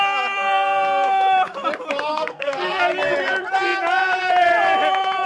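A man's voice lets out two long, drawn-out cries held on one pitch, the second stepping down in pitch near the end, as the last damage of the card game is counted out. Brief clicks come between the two cries.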